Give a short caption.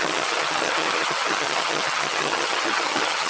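Heavy rain falling steadily, a dense, unbroken hiss of drops.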